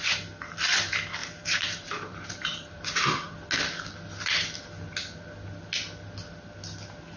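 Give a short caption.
Close-up eating sounds: a person chewing and biting into pizza, with irregular crunches and small clicks and taps from a spoon working over the pizza box. A faint steady hum runs underneath.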